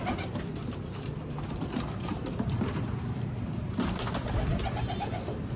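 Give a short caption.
Racing pigeons cooing in their loft.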